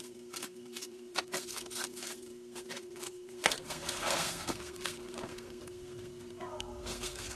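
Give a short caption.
Packaging being handled while packing orders: rustling, crinkling and tearing with many sharp clicks.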